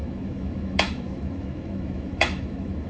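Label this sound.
metronome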